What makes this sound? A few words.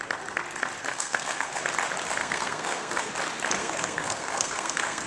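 applause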